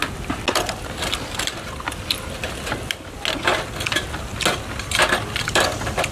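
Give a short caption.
Irregular sharp clicks and scrapes of a bamboo skewer and metal tongs against cooked snail shells as the meat is picked out.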